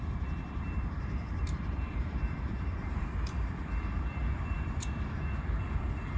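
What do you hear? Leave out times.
Freight train passing close by: the low rumble of BNSF diesel locomotives and rolling wheels grows steadily louder as the lead units give way to double-stack intermodal well cars.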